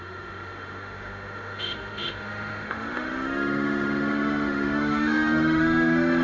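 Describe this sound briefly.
Motorcycle engine running under way from the rider's seat.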